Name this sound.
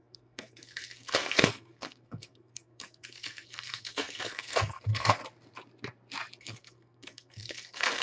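card pack wrapper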